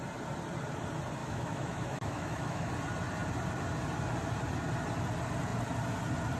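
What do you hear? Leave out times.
Steady machine hum and rushing noise from a running motor, with small shifts in level where the footage is cut.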